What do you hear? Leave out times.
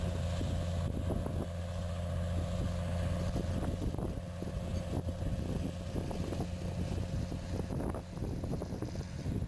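Early John Deere tractor's two-cylinder engine running steadily.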